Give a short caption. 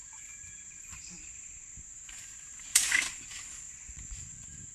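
Steady high-pitched drone of forest insects, with a few sharp cracks and crunches of someone climbing through dry branches on a muddy bank.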